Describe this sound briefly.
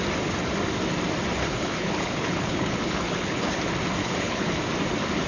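Steady, even rush of a waterfall: falling water pouring and splashing without a break.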